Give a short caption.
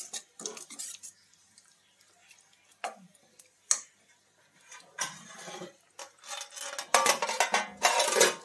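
Steel spoon stirring and scraping cauliflower curry in a stainless steel kadai, in scattered bursts of clinks and scrapes.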